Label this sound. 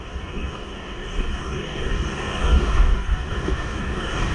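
river rapids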